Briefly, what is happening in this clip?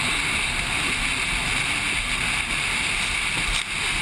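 Racing jet ski's engine running hard, its pitch wavering up and down with the throttle, under a constant rush of wind and spray on the helmet-mounted microphone.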